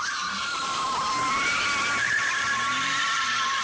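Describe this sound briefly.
Rear tyres of a BMW E46 330Ci squealing continuously as the car spins donuts, starting suddenly at full volume. Beneath the squeal the 3.0-litre straight-six engine revs up and down. The two rear wheels are being spun under power with a newly fitted locking differential insert.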